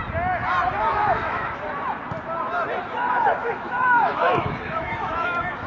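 Footballers shouting short calls to each other across an outdoor pitch, one call after another throughout, too distant for words to be made out.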